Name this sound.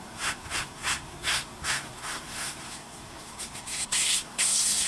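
hands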